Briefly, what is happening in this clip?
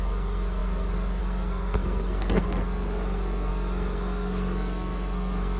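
A machine running with a steady hum of several held tones.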